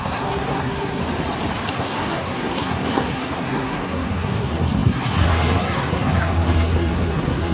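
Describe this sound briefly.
Small waves breaking and washing over a shallow sandy beach in a steady hiss of surf.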